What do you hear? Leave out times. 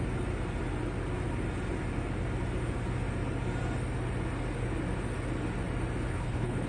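TIG welding on a steel pipe joint: a steady low hum and hiss that runs without a break.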